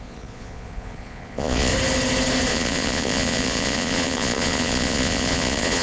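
Petrol pump nozzle dispensing fuel into a car's tank: a steady rushing hiss with a low pump hum under it, starting suddenly about a second in.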